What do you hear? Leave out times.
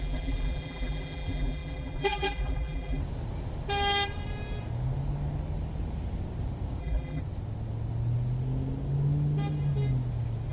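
RC construction models. First there is a steady motor hum while an RC excavator loads mud into a dump truck. After a loud burst at a cut, an RC Volvo articulated dump truck drives on grass with a low engine-like drone that rises and falls, and several short horn toots.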